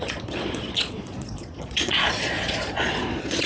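Close-up eating sounds of spicy chicken wings and noodles: soft, wet chewing and mouth noises, with one louder burst a little over one and a half seconds in.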